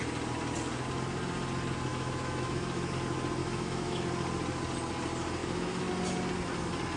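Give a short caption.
A forklift's engine running steadily as it holds and positions a heavy load, its pitch stepping up and down slightly a few times.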